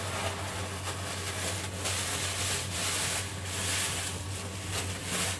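Thin plastic grocery bag rustling and crinkling in irregular bursts as it is handled, over a steady low hum.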